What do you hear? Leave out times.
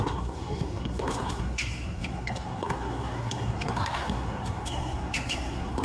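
A tennis rally on a hard court.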